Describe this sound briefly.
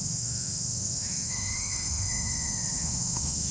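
A steady, shrill insect chorus.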